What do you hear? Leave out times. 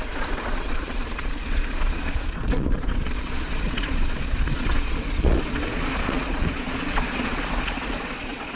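Specialized Status 140 mountain bike riding down a dirt singletrack: tyres rolling over loose dirt and rocks, with small knocks and rattles from the bike over bumps, the noise rising and falling as the trail changes.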